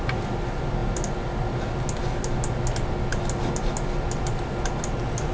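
Computer keyboard keys tapped in a quick, irregular run of light clicks, over a steady low hum.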